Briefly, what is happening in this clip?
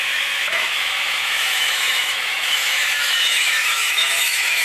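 Stick arc welding on sheet steel: the electrode's arc crackling and hissing steadily.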